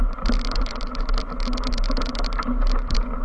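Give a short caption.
Mountain bike ridden over a bumpy grass track, heard from a camera mounted on it. Wind rumbles on the microphone throughout, and the bike and mount rattle and knock at each bump.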